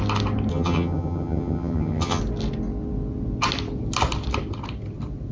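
Typing on a laptop keyboard: short irregular runs of key clicks with pauses between them.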